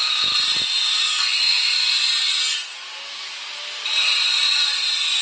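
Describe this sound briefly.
Handheld power tool running and being worked against metal parts, a loud scraping hiss over the motor's whine.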